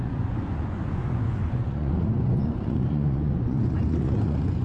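Road traffic passing close by: a steady engine rumble, with wind buffeting the microphone.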